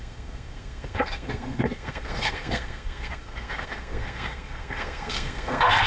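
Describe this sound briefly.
Scattered light clicks and taps of small metal engine parts being handled and set down on a tabletop during teardown of a nitro RC engine.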